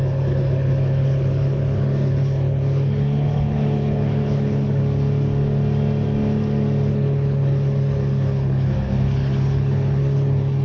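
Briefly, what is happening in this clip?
Small tour boat's engine running steadily at cruising speed, with a low, even drone.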